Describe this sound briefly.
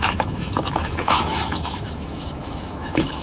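Hands handling a paperboard phone accessory box and its insert: soft rustling and scraping of card with a few sharp clicks.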